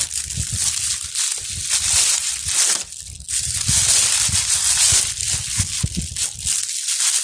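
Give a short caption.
Clear plastic refrigerator bag crinkling and rustling in irregular bursts as it is gathered around a branch and bound with string.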